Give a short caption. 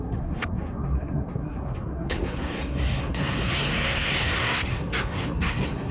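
Brown kraft pattern paper being handled and cut on a worktable.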